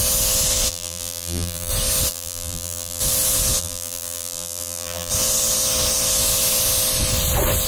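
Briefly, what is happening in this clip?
Pressure washer jet spraying water onto a car floor mat on concrete, a steady loud hiss as the high-pressure water blasts the sprayed-on cleaner off as foam, with a steady hum from the machine underneath.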